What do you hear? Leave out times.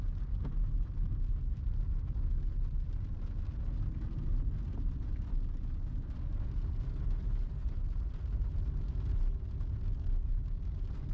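Car in motion, heard from inside the cabin: a steady low rumble of engine and tyres on a wet road.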